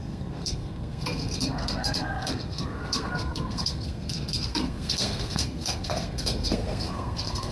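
Domestic pigeons cooing and flapping their wings on a wire cage, with many short sharp claps and clicks starting about a second or two in.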